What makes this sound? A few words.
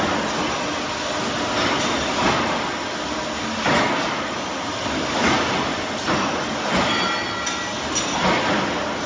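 factory machinery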